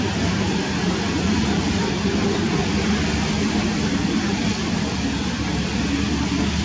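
Jet engines of a Nepal Airlines Airbus A330 running at low thrust as it taxis and turns on the runway: a steady rushing noise with a low hum.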